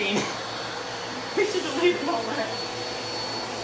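Upright vacuum cleaner running steadily: an even motor rush with a steady high whine, with brief voices over it.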